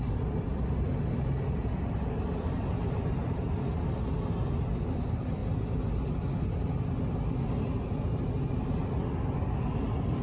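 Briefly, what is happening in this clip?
Steady road noise inside a moving car's cabin on a highway.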